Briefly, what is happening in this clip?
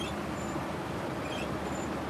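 Self-propelled combine harvester running: first its diesel engine runs steadily with a hum.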